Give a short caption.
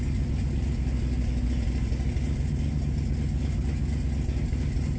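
The Holley Sniper EFI–injected engine of a Factory Five Cobra roadster idling steadily and warming up, a deep, even running sound with no change in revs.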